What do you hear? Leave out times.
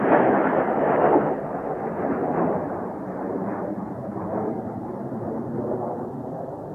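Mitsubishi F-2's single F110 turbofan engine running with a rough, crackling jet noise as the fighter rolls out on the runway after landing.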